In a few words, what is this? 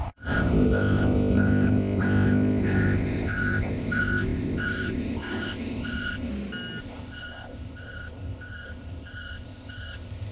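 backhoe loader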